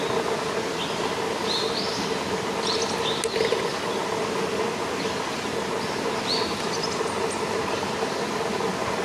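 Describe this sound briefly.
Outdoor ambience of repeated short, high chirps from small birds calling, over a steady hiss and a faint low hum.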